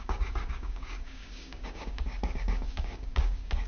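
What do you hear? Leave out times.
A peeled crayon scratching and rubbing across paper in many short, irregular strokes as trim is coloured in.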